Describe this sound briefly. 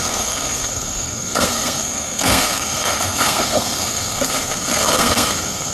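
Footsteps and rustling through cassava plants, with four sharp snaps among the woody stalks, over a steady high-pitched drone of insects.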